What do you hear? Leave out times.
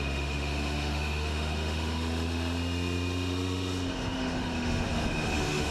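Triumph Tiger 800XC's three-cylinder engine and exhaust on the move, heard close to the silencer.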